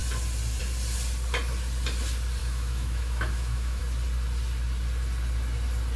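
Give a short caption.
A wooden spoon stirs and scrapes in a steel pot of green beans and meat frying on a gas burner, with a light sizzle. The scrapes come in short irregular strokes, mostly in the first two-thirds, over a steady low hum.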